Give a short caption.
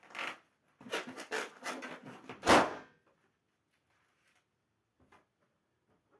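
A latex balloon squeezed under a bare foot.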